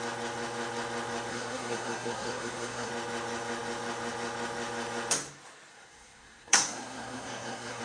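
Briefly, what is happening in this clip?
Brasilia Portofino single-group espresso machine running its pump with a steady hum while it pushes water through the group head.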